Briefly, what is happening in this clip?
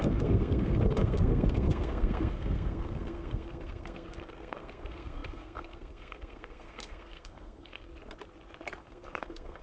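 Mountain bike rolling over a gravel forest track: tyres crunching and the bike rattling, with wind rumble on the chest-mounted camera's microphone.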